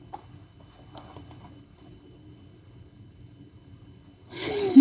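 A few faint light clicks of a cardboard product card with a plastic cable organiser being handled in the hands. Near the end, a woman's short voiced exclamation falling in pitch.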